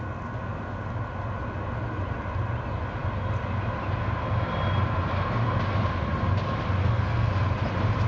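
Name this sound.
freight train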